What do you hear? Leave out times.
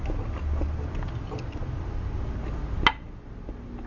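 Eating sounds: chewing, and wooden chopsticks clicking against a glass baking dish in small scattered taps over a low steady hum.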